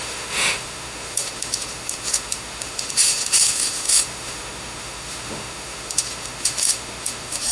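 Small steel M8 washers and nuts clinking against a steel threaded rod and each other as they are handled and fitted. Short runs of sharp, light metallic clicks come in two spells, one from about one to three and a half seconds in and another near the end.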